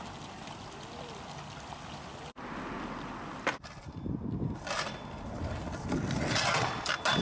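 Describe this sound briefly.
Stunt scooter on concrete: a run of sharp knocks and clatters as the deck and wheels hit a concrete ledge and the ground.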